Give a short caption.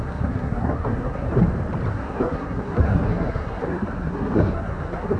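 Water lapping and slapping against the hull of a small fishing boat, with a steady rush of wind noise on the microphone and scattered light knocks.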